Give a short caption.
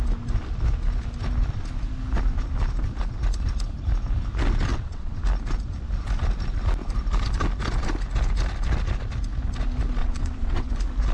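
Heavy electric scooter ridden over a rough, bumpy forest track: a steady low rumble of wind and tyres, with frequent rattling knocks from the frame and suspension over the bumps. A faint motor whine comes and goes.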